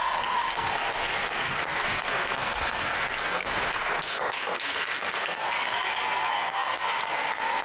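An audience applauding with dense, steady clapping, joined by a few long high calls from the crowd near the start and again near the end.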